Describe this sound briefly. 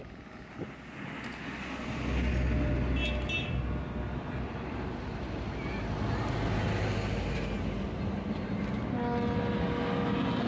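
Tractor engines running as the tractors drive past one after another.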